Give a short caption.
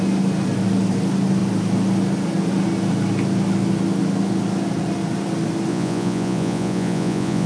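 Fishing boat's engine running steadily under way: a constant low, even hum, with the rush of the wake beneath it.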